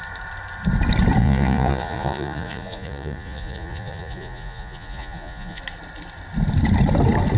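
A scuba diver breathing out through the regulator underwater: two rushes of bubbles, about a second in and again near the end, with quieter underwater crackle in between.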